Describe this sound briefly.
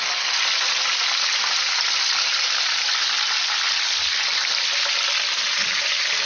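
Breaded cutlet deep-frying in hot oil in a wok: a steady, dense sizzle of vigorously bubbling oil as the cutlet is moved about in it.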